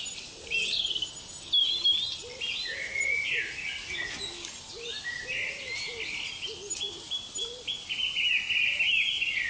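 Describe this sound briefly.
Small songbirds chirping on and off throughout.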